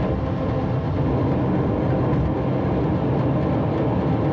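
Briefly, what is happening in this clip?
Steady drone of a car driving, engine and tyre noise heard from inside the cabin, holding an even level.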